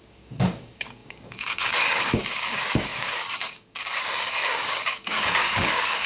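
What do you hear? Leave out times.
Hand-cranked coffee mill grinding beans.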